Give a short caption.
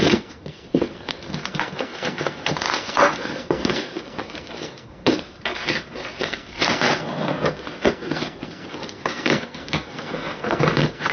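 Packing tape and a cardboard box being cut open with scissors.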